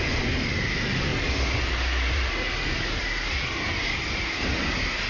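High-pressure rinse wand of a self-serve car wash spraying water onto a car's body panels: a loud, steady hiss of spray that stops abruptly near the end.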